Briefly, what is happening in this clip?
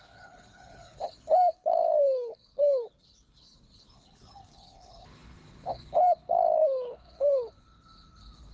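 Spotted dove cooing.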